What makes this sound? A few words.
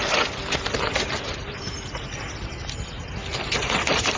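knife cutting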